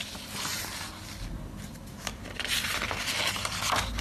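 Sheets of paper rustling as a handwritten page is lifted and turned over, the rustle heaviest in the second half.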